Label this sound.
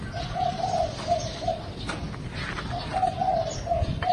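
dove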